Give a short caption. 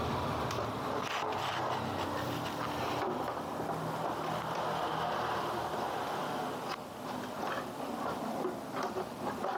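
The plastic back cabinet of a 14-inch CRT television is handled and fitted onto the set, with repeated knocks, clicks and scrapes of hard plastic over steady background noise.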